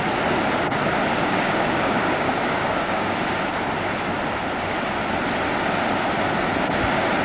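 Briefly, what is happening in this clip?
Sea surf breaking and washing up a flat sandy beach, a steady, even rushing of waves.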